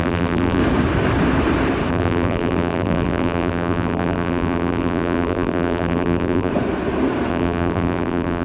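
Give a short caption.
Nankai 1000 series electric train running along the track.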